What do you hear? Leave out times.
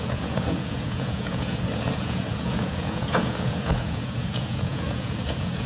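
Steady hiss and low hum of an old optical film soundtrack, with scattered clicks and crackles through it.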